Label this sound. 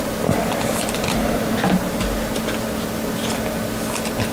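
clicks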